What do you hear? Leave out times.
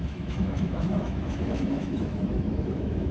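An eight-car Sydney Trains Tangara electric train arriving and running in alongside the platform.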